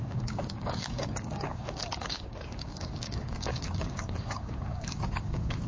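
Close-miked chewing: wet mouth clicks and crisp crunches of fresh raw greens, in irregular bursts.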